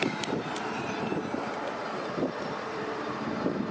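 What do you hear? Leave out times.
Renfe Series 121 electric multiple unit pulling out.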